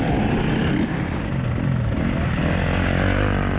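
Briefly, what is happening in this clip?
Enduro dirt-bike engine heard from on board while riding a rough trail, revving up and easing off again and again as the throttle opens and closes.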